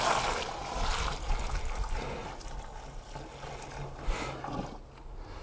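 Warm water being poured from a bucket into a bee waterer's tank, a splashing, running wash that is strongest at first and then eases off.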